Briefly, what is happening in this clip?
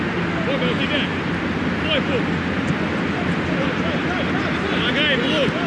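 Pitch-side sound of a football match with no crowd noise to speak of: players shouting to each other over a steady background hiss.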